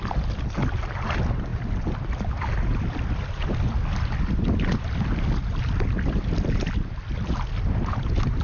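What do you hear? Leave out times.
Wind buffeting the microphone in a constant low rumble, with irregular splashing and sloshing of water around a kayak.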